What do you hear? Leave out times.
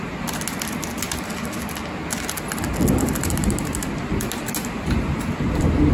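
Java sparrow pecking and tugging at a folded paper crane on a wooden tabletop: a run of quick light beak clicks and paper crinkles.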